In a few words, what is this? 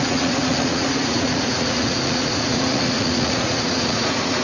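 pickup truck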